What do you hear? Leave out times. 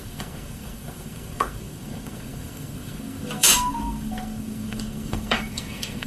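Scattered sharp metal clicks and clinks from handling a bicycle V-brake arm and its brake-pad hardware.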